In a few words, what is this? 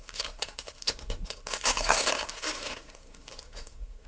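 card pack wrapper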